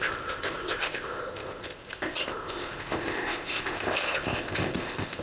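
Scattered light clicks, taps and rustles of hands working a bicycle's loosened brake and shift cables and their housing while lubing them.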